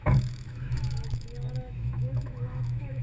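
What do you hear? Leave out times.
Car engine idling steadily at an autocross start line.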